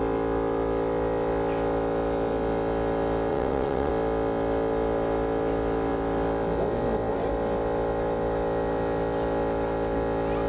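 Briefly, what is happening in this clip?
Steady electric motor hum from the equipment of a whole-carcass beef rotisserie, many even tones held without a break.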